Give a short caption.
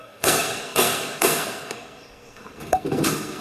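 Metal ring door knocker on a front door: a light tap.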